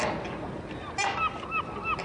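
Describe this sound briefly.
Waterbirds calling.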